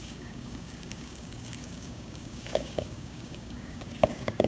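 Fluffy shaving-cream slime being squeezed and worked in the hand, quiet, with a couple of soft squishy pops about two and a half seconds in and a short cluster of sharper pops and clicks near the end.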